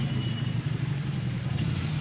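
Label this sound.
motorcycle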